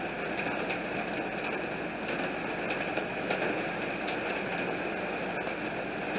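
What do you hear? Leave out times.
Steady heavy rain falling on glass and a wet road, an even hiss with many small drop ticks.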